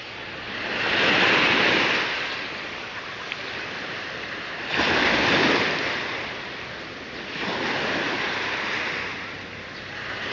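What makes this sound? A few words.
ocean waves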